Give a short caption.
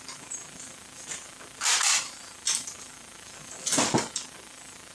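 Hard plastic clicks and knocks, about six in all and several of them doubled, as parts are pressed and snapped back into place in a Canon iR2016 copier.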